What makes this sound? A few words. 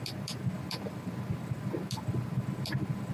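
computer mouse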